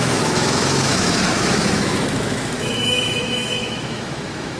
Santiago de Cuba, calle Aguilera, traffic
10 December 2003, 17:20